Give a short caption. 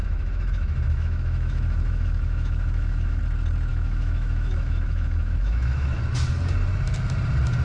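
Blue Bird school bus heard from inside the cabin: the engine runs low and steady.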